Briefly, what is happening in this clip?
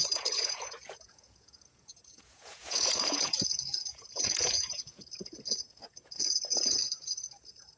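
Water splashing and a fish thrashing in five separate bursts as a hooked sembilang (eeltail catfish) is scooped from the water with a landing net.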